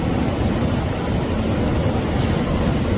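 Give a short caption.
Steady low background rumble and hiss with no distinct events.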